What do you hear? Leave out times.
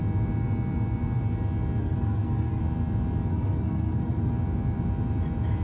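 Inside the cabin of a Boeing 737-800 climbing out after takeoff: its CFM56-7B turbofans at climb thrust make a steady, loud low rumble overlaid with several steady whining tones.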